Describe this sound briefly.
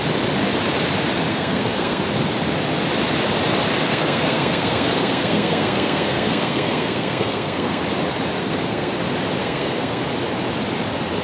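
Stream water cascading down a rocky waterfall.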